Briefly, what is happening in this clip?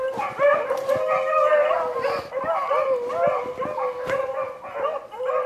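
Beagles baying on a rabbit's trail, a pack running a rabbit.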